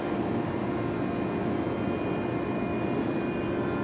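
Eurostar Class 374 (Siemens Velaro e320) electric train approaching slowly: a steady rumble with high whining tones from its traction equipment, some of them rising a little in pitch about halfway through.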